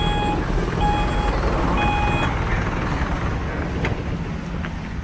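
Vehicle reversing alarm beeping three times, about once a second, over a steady low rumble. The sound fades out near the end.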